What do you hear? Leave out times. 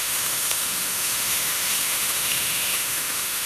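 Sliced pork sizzling in a ridged grill pan over a wood fire, a steady frying hiss.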